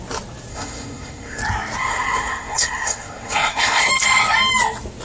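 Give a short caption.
A rooster crowing in the background.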